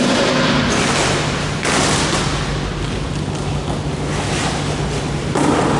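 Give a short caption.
Large plastic wrapping sheets rustling and crinkling as they are pulled off and handled, with several sudden swishes and thumps.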